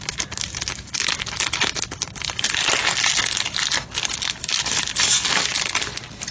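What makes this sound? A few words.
card pack wrapper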